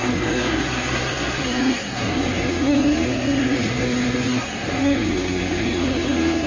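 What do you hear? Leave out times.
Classic racing motorcycle engine under hard acceleration.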